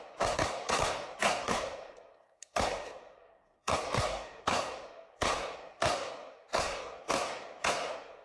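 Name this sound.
pistol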